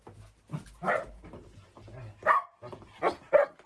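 Shetland Sheepdog barking: one bark about a second in, then a run of four quick barks in the last second and a half, coming closer together.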